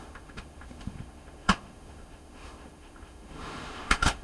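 Plastic snap tabs on a Fisher & Paykel washer's machine control board housing being pried: a sharp click about two seconds in and two quick clicks near the end, with light handling rustle of the plastic case between, as the tabs release to open the housing.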